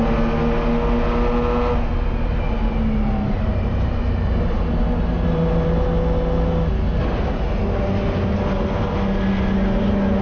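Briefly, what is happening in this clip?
BMW E30 race car's straight-six engine heard from inside the stripped cabin, run hard at high revs. Its pitch climbs and drops back several times as it is shifted and lifted for corners.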